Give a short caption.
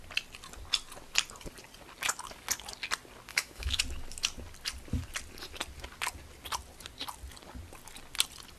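Close-miked chewing and mouth smacking of a person eating stir-fried sundae and glass noodles, with many irregular sharp wet clicks and a few soft low thuds.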